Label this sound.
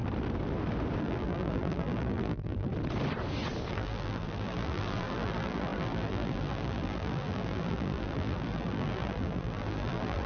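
wind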